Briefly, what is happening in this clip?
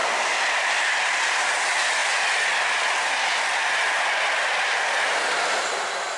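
Passenger coaches of a Class 90 electric-hauled train passing close by at speed.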